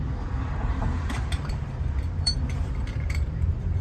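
A few irregular metallic clinks and taps of hand tools against metal in an engine bay, the sharpest about halfway through, over a steady low hum.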